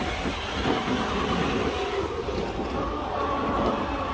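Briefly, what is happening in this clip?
Electric drive motors and gearboxes of RC scale crawler trucks whining as they crawl up a muddy gully, the pitch shifting with the throttle, over a steady background hiss.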